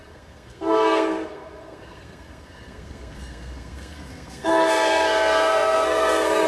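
Norfolk Southern diesel locomotive sounding its air horn for a grade crossing. The horn gives a short blast about half a second in, then a long blast from about halfway to near the end, several notes sounding at once, over the low rumble of the passing train.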